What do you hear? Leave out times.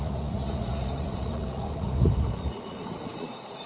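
Diesel engine of a Caterpillar 303.5C mini excavator idling with a steady low rumble.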